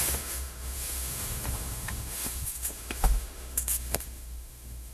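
Handling noise: a few light clicks and taps, the sharpest two close together about four seconds in, over a steady low hum.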